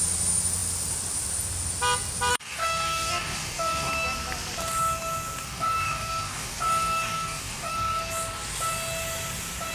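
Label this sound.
train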